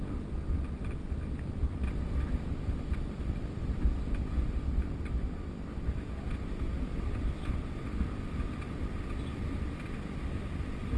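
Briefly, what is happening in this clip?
Wind buffeting the microphone of a camera on a moving road bike, with a low rumble of tyres on the road.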